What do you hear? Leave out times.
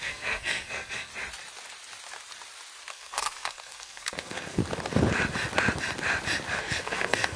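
Steady rain falling, with many small drip and patter clicks.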